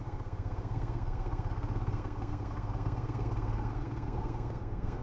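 Motorcycle engine running at a steady cruise while the bike is ridden along a road, heard from the rider's seat.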